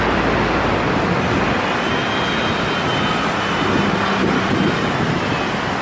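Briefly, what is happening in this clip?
Steady urban road traffic noise, with cars and motorbikes running by.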